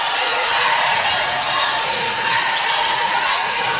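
Basketball game sounds in an arena: a ball being dribbled on the hardwood court over a steady murmur of crowd voices.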